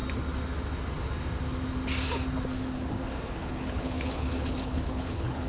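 Steady low drone of a 92-foot Viking sportfishing yacht's machinery running, with a constant humming tone over it. A brief hiss comes about two seconds in.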